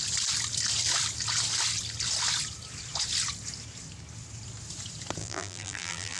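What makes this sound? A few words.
mud squelching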